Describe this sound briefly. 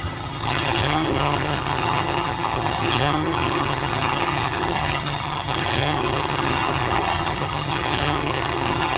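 Mercedes-AMG GLC43's twin-turbo V6 being free-revved through a Fi Exhaust valvetronic catback with catless downpipes, exhaust valves open.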